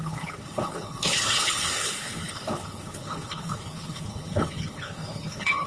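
Water poured into an aluminium pot of chicken pieces, in two short pours, one about a second in and one near the end, with a few faint knocks in between.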